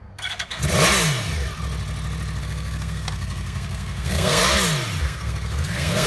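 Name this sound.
motorcycle engine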